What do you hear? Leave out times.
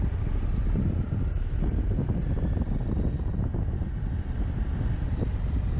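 Husqvarna Norden 901 adventure motorcycle's parallel-twin engine running at low speed with a steady low note that rises and falls slightly, on a rough dirt trail, with frequent short knocks and rattles.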